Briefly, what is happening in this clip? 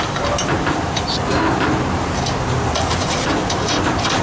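Small metallic clicks and light scrapes as a steel nut is offered up and spun on by hand onto a bolt through a slotted metal plate and bracket.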